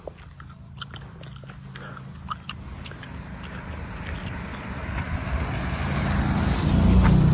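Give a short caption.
A car passing close by.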